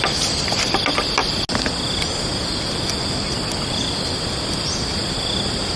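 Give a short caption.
Crickets and other insects shrilling steadily, with one chirp repeating at a regular beat.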